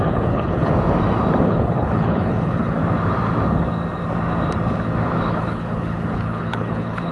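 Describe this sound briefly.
Fendt 415 tractor's diesel engine running steadily under load as it pulls a four-furrow reversible plough through stubble, a constant drone heard from a distance across the field.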